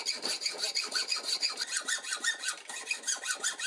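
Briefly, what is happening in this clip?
Hacksaw cutting through a clamped block of very dense ebony stacked with liners.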